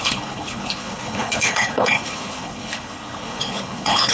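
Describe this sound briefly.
Metal spoon scraping and clinking against a bowl and a glass jar as grated olive pickle is spooned into the jar, about ten irregular sharp clinks.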